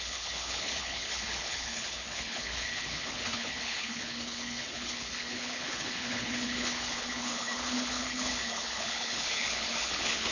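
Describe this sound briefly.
Märklin model trains running on the layout's metal track: a steady whirring of small electric motors and wheels.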